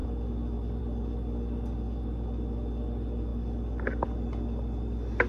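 Steady hum with several held tones, with a few light clicks about three and a half seconds in and again near the end.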